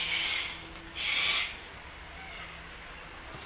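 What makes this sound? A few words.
television arcing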